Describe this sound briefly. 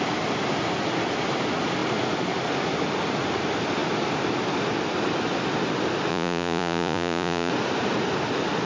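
Rushing water of a mountain stream cascading over boulders, a steady rush without let-up, cut by three brief dropouts to silence.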